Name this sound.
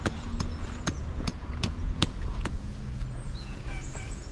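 knocking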